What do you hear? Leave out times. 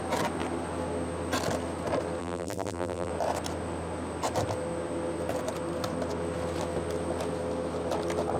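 Utility knife slicing through plastic house wrap on a model wall, with crinkling, scraping and sharp ticks as the loose sheet is cut and pulled away.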